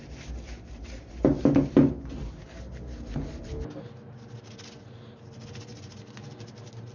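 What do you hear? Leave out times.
Cloth rubbing oil into a wooden branch, with soft handling knocks and one sharp knock. Later a cordless drill with a twist bit runs in a few short bursts.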